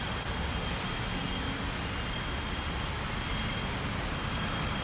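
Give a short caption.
Steady rumble of road traffic from a busy intersection.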